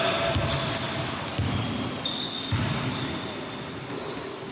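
A basketball bouncing on a wooden sports-hall floor, a thud about every second, mixed with short high squeaks of trainers on the floor and the echo of a large hall.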